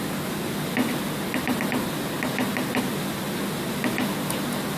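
Small tactile push-button switches on a DSO138 oscilloscope kit clicking as they are pressed repeatedly to step the trigger level, about a dozen sharp clicks in quick runs of two to four.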